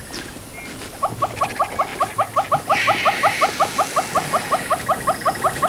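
A small animal calling in a fast, even series of short rising chirps, about five a second, starting a little over half a second in, over a faint steady high trill.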